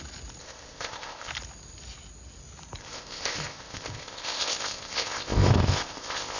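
Footsteps and rustling through dry leaves and undergrowth, with scattered crackles and a louder rustle and thump about five and a half seconds in.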